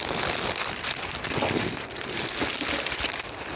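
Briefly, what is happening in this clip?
Close rustling and crackling noise.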